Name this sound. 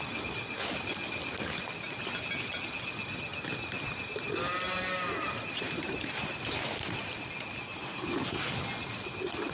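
water buffalo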